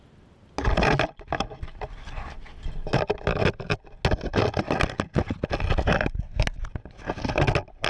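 Water sloshing with sharp knocks and scrapes in an ice-fishing hole as a large brown trout is lowered back into the water and the camera dips in beside it. The sounds start suddenly about half a second in and go on irregularly, loud and full of clicks.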